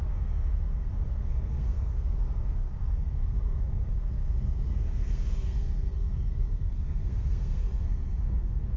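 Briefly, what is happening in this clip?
Steady low rumble of road and engine noise inside a moving car's cabin.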